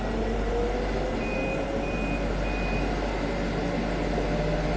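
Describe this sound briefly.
Interior running noise of an Alstom Citadis 302 tram: a steady rumble and hum.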